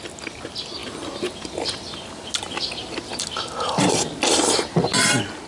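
Eating sounds: mouths chewing rice and spoons clicking lightly against stainless steel bowls, with a louder stretch of noisy eating sounds about three and a half seconds in.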